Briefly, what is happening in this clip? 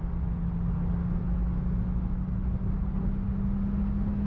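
Venturi 260 LM's turbocharged PRV V6 heard from inside the cabin while driving. The engine note climbs slowly and steadily under acceleration over road and wind noise.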